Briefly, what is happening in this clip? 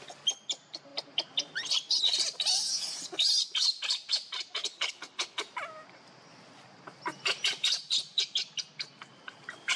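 Infant macaque screaming.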